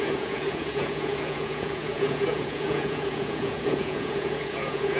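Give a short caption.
First-generation diesel multiple unit under way, heard from an open carriage window: a steady drone from its underfloor diesel engines and transmission, with wheel and track noise.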